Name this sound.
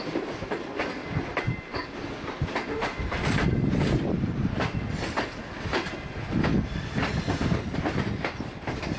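train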